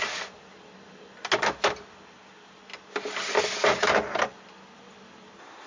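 Clear plastic refrigerator egg drawer sliding and rattling in three short spells, as eggs are taken out of it and it is pushed shut.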